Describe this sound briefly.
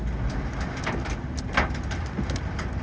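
Car on a wet road in the rain.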